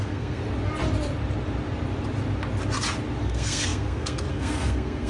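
Hands handling an LCD panel and loose polarizer film on a bench mat: several short rubbing and rustling strokes, most of them between about three and five seconds in, over a steady low hum.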